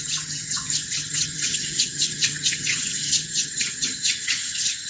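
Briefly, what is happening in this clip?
Water running from a basin tap into a ceramic washbasin, a steady splashing hiss.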